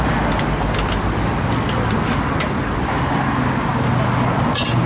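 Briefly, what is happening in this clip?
Street ambience of motor traffic running steadily, with a low engine hum, and a few light clicks or clinks.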